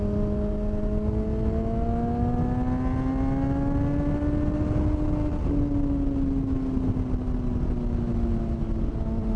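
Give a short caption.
Suzuki GSX-R1000 K8 inline-four with a decatted dual exhaust, heard from the rider's helmet.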